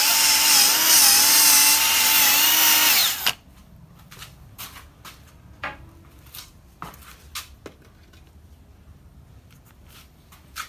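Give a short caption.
Cordless drill spinning a foam polishing pad to polish a plastic headlight lens, its motor giving a steady whine.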